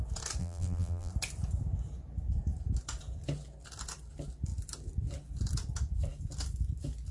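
Scissors snipping through dried craft moss in a rapid, uneven run of short crisp cuts.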